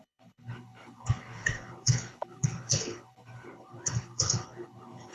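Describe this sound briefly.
Computer keyboard keys clicking as someone types, in short clusters of keystrokes with brief pauses between them.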